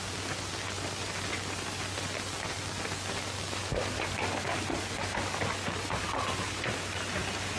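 Horse's hooves clopping: a quick, uneven run of about a dozen sharp hoof strikes starting about halfway through, over the steady hiss of an old film soundtrack.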